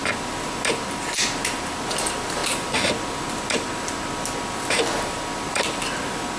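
Irregular light clicks and taps, about ten in all, of a small metal keychain flashlight-laser pointer and its little metal carabiner being handled in the fingers: the carabiner's spring gate snapping and the metal parts knocking together.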